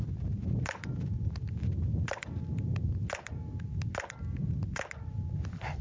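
Five 9mm handgun shots, spaced roughly a second apart, fired at a soft body-armor vest, over a steady low rumble.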